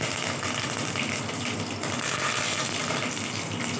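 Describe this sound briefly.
Curry leaves, dried red chillies and tempering seeds sizzling and crackling in hot oil, with a few sharp pops.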